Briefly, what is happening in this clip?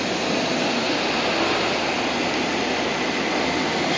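Steady rushing noise from a Seibu 30000 series electric train standing at a station platform, with no rising motor whine.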